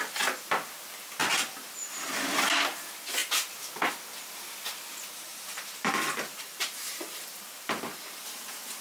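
Plastic bowls and a cupboard handled: a series of separate knocks and clacks as the bowls are taken out of the cupboard and set down on the table, the sharpest about two and a half seconds in.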